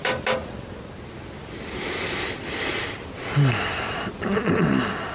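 Dog in a dry coughing fit: wheezing, hissing breaths, then short hacking coughs that fall in pitch, twice. Two sharp clicks come just before. The owner takes these recurring morning coughs for a possible effect of the high elevation.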